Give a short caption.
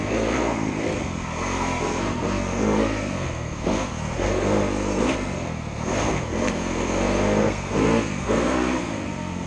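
Dirt bike engine being ridden hard, revving up and down over and over as the throttle is worked.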